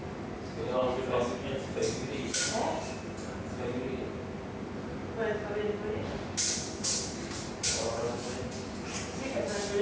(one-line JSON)
{"title": "Restaurant scolaire, collège de Saint-Estève, Pyrénées-Orientales, France - Restaurant scolaire, nettoyage", "date": "2011-02-17 15:00:00", "description": "Dans la cantine.\nÀ l'heure où finit le nettoyage.\nPreneur de son : Nabil.", "latitude": "42.71", "longitude": "2.84", "altitude": "51", "timezone": "Europe/Paris"}